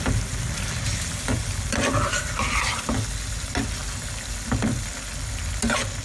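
Chicken pieces frying in oil and masala in a metal pan, sizzling steadily while a spatula stirs them, with a few sharp clinks of the spatula against the pan.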